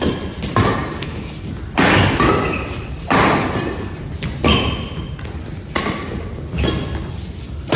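Badminton rackets striking a shuttlecock in a doubles rally: sharp hits roughly every second, the loudest four a bit over a second apart and another near the end, each echoing in a large hall.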